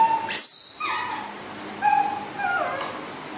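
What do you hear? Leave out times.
Young macaque crying: a string of short, falling cries broken by a few shrill, high squeals.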